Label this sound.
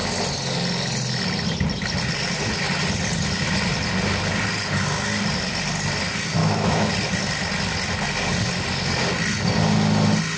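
power tool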